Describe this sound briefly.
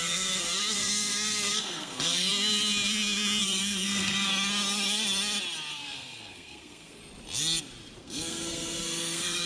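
Bartolone-modified Rovan 45cc reed-case two-stroke engine with a Bartolone tuned pipe, in a Losi 1/5-scale monster truck, running at high revs.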